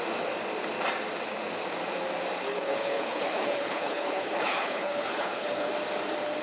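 Compact wheel loader with pallet forks running as it drives off, a steady engine drone with a faint whine that slowly rises. Two light knocks, about half a second in and again about halfway.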